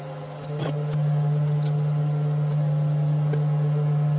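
A steady electrical hum from a kitchen appliance, one low tone with overtones, growing louder about a second in, with a few faint light ticks over it.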